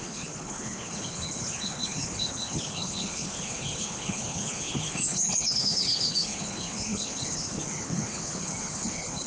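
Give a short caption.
A steady, shrill chorus of insects stridulating in summer vegetation.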